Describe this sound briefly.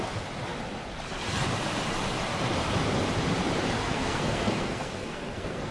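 Ocean waves.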